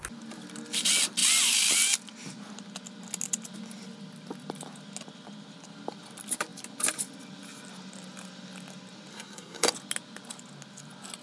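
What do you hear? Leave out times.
Small 3D-printed plastic parts and a thin metal axle rod handled and fitted together by hand: scattered light clicks and taps.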